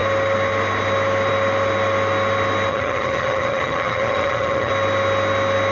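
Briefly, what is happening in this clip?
Vacuum cleaner running continuously: an even rushing hiss of air with a steady motor whine over it, unchanging throughout.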